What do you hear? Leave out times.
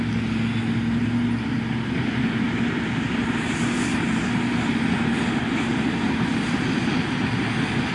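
Diesel engines of a Cat 330F excavator and Cat 730C2 articulated dump trucks running steadily under load.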